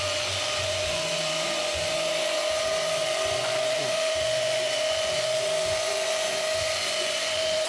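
iRobot Roomba 560 robot vacuum running across a laminate floor: a steady high whine from its vacuum motor over a rushing hiss, with uneven low rattling from its brushes and drive wheels.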